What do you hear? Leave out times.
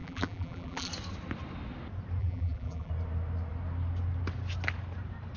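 Tennis ball struck by rackets and bouncing on an outdoor hard court during a rally: a string of short sharp pops.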